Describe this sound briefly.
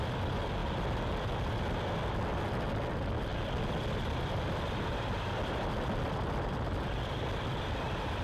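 Racing truck's engine running on track, heard from an onboard camera in the cockpit: a loud, steady drone with little change in pitch.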